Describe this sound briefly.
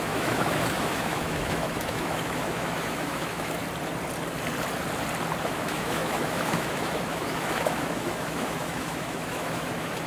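Harbor water washing against the rocks at the foot of a seawall, a steady wash of noise, over a steady low hum.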